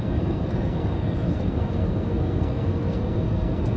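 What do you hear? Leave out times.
Airliner cabin noise on final approach: a steady low rumble of engines and airflow, with a few faint steady whining tones above it.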